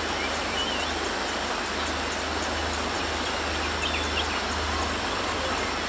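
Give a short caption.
Train approaching through a tunnel.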